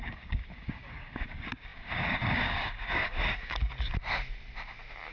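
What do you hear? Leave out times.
Small motorboat running across choppy water: irregular knocks and thumps of the hull on the waves, with water splashing and wind buffeting the microphone.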